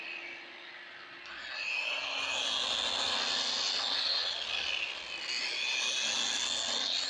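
A vacuum cleaner, an electric drill and a Makita marble saw running at the same time, their electric motors making a mixed high whine over a steady hum. It grows louder about a second in and wavers in pitch.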